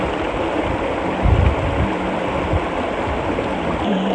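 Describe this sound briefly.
Shallow river rushing steadily over rocks and small rapids.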